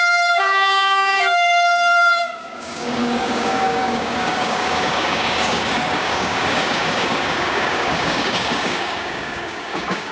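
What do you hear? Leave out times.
SNCF electric locomotive sounding its two-tone horn.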